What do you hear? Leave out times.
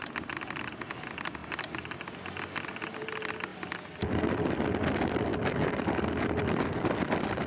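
Bicycle riding picked up by a camera mounted on the bike.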